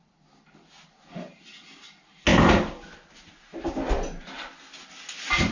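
Knocks and thumps of a small bathroom sink cabinet and basin being handled and set in place: one loud thump about two and a half seconds in, then a few lighter knocks.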